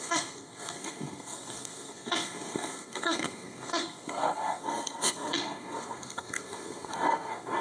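A plush dog squeaker toy squeaking in about six short, sharp squeaks, spaced irregularly, as a dachshund puppy bites and chews it.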